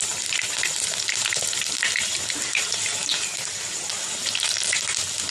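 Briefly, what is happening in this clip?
Oil sizzling and crackling around battered ridge gourd fritters shallow-frying in a nonstick pan, a steady hiss broken by frequent sharp pops.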